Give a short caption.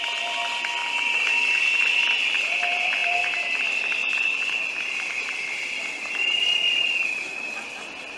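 Rally crowd blowing many shrill whistles at once, with a patter of rapid clicks beneath. It swells up, peaks, rises again briefly and fades away: a noisy show of agreement with the speaker.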